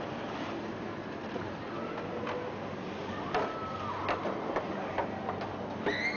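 Steady background hiss of a large hall. A few sharp clicks fall in the middle, and a short vocal sound comes a little past halfway. A small child's high-pitched voice calls out near the end.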